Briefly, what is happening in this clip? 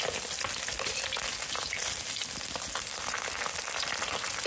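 Small wild stream fish frying in hot oil in a wok over a wood fire: a steady sizzle full of small pops and crackles, with a metal spatula moving and turning the fish in the pan.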